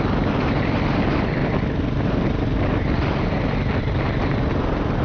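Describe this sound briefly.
Dual-sport motorcycle engine running steadily at cruising speed on a gravel road, mixed with heavy wind noise on the microphone.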